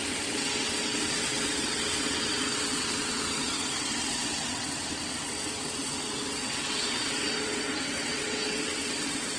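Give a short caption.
Turbine-powered RC scale MD 600N helicopter running and flying: a steady high turbine whine over the rush of the rotor and tail electric ducted fan, wavering as the model lifts off and moves. The ducted fan is turned down to 20% on the throttle curve to lower its amp draw.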